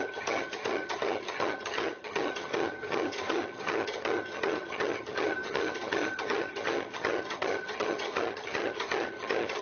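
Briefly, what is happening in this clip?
Belt-driven mechanical power hammer (belt hammer) forging hot steel, its ram striking the work in fast, even blows.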